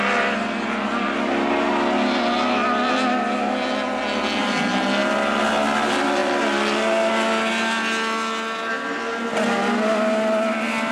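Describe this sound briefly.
Several side-by-side UTV race engines running hard around a dirt short course, their pitch rising and falling as they accelerate and back off for the corners.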